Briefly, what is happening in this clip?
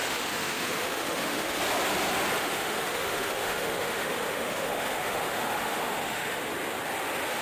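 Jet engines of a formation of military jets departing.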